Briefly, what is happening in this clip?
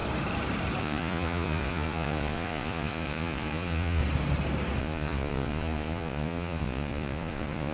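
Fire department apparatus and an ambulance on the move in street traffic: engine and road noise.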